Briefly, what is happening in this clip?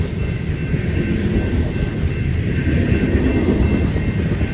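Freight cars of a BNSF manifest train (covered hoppers and tank cars) rolling past at track speed: a loud, steady rumble with the clickety-clack of steel wheels on the rails, and a faint steady high whine above it.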